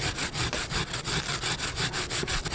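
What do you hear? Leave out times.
A piece of coconut flesh scraped back and forth on a wooden board grater, a raspy scraping in quick, even strokes.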